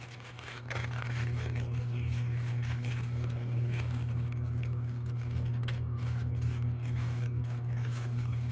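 A plastic packaging bag crinkling and rustling in the hands as it is pulled open. Under it a loud, steady low hum comes on about a second in and holds.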